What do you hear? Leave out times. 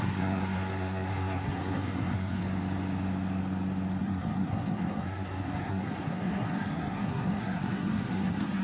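Kubota DC-70 Plus combine harvester running while it cuts rice: a steady engine drone with a low hum.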